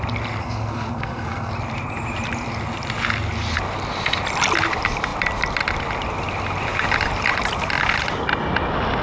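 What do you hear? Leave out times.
River current gurgling and sloshing around a wading angler.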